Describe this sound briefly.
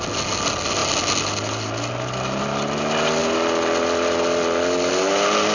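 Side-by-side UTV engine driving hard over sand.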